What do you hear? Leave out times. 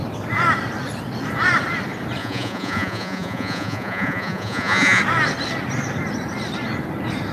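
Several wild birds calling, crows cawing among them, over a steady low background hiss.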